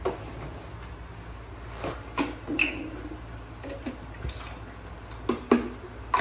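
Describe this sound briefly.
Scattered small clicks, taps and knocks of a plate, crispy corn and a plastic bottle being handled on a plastic stool, over a low steady hum.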